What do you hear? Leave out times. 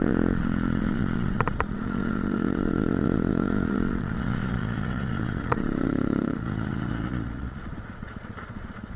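Motorcycle engine under way, revving up and easing off through the gears: the pitch climbs several times.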